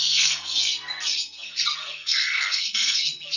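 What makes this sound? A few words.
cockatoo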